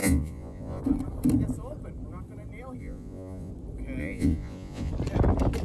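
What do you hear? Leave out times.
Roofing work on asphalt shingles.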